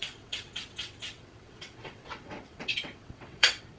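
A glass perfume atomizer bottle sprayed again and again onto the neck: a series of short hissing spritzes with small handling clicks, the sharpest one near the end.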